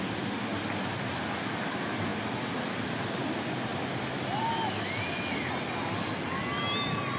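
Rushing hiss of the Dubai Fountain's water jets and spray falling back onto the lake, its upper hiss thinning in the second half as the jets shut down at the end of the show.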